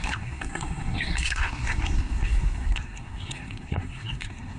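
Water sloshing and splashing in a plastic bucket as a hand scoops up a small carp, in short irregular bursts over a low rumble.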